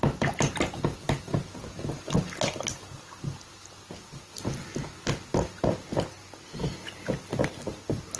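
A fork beating eggs, salted water and oil in a well of flour. It makes quick wet clicks and squelches, about two or three a second, as it is stirred until the salt dissolves.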